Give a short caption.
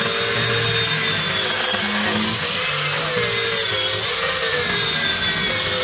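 Handheld electric sander with a sanding drum working the wood of a turning vessel spinning on a lathe: a steady abrasive rush over the motor's whine, which dips and recovers in pitch as the tool is pressed into the wood.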